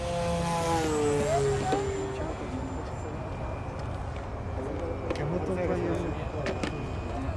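Electric motor and propeller of a radio-controlled model airplane flying past overhead: a buzzing whine whose pitch drops about two seconds in, then fades to a fainter drone.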